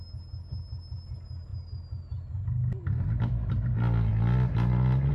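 Diesel dump truck engine running with a low rumble, growing louder about two and a half seconds in as the truck revs and pulls forward.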